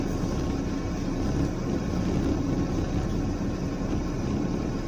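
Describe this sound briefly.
A vehicle engine idling steadily, with a low even hum.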